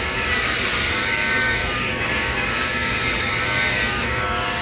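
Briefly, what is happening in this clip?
Corded electric hair clippers buzzing steadily as they are run over a man's scalp, shaving his head.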